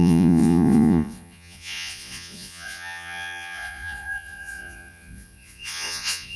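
Highland cow mooing: one long, low moo that ends about a second in with a sudden drop in pitch.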